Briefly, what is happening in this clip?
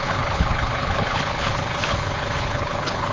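Force Gurkha's diesel engine idling steadily.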